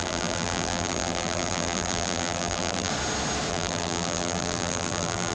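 Ship's engine-room din, chiefly the diesel generators that are already running: a loud, steady mechanical drone with a fast low throb underneath.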